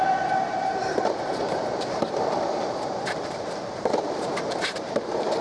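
Soft tennis rally: a rubber ball struck by rackets, with four sharp pops about a second or two apart, over a steady background hum. A held tone in the background fades out about one and a half seconds in.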